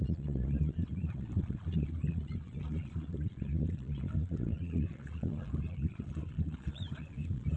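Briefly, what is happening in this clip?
Shallow water sloshing and splashing as several people wade and work a net, over a dense, uneven low rumble, with voices in the background.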